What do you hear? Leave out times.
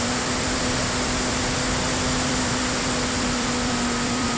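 Electric motor and propeller of a Freewing P-51D radio-controlled model in flight.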